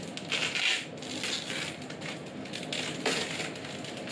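Thin protective plastic film being peeled off a monitor's plastic back and stand and crumpled in the hand, crinkling in irregular bursts; the loudest crinkle comes about a second in.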